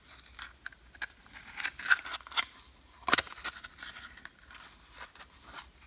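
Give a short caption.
Paperboard eyelash boxes being picked up and handled on a shelf: light scraping and rustling with scattered sharp clicks and taps.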